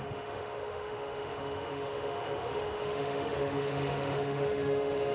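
Double-headed PKP Cargo ET22 electric locomotives hauling a heavy freight train, only one of them powered, the other hauled cold. They pass with a steady electric hum of several tones over the rumble of wheels on rail, growing louder as they approach.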